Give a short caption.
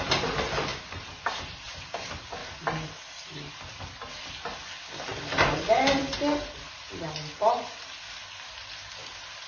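Pasta sizzling in a frying pan on a gas hob.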